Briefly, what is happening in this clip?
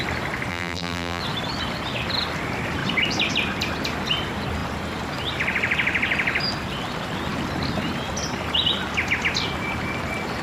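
Several wild birds calling and singing, short chirps and phrases scattered throughout.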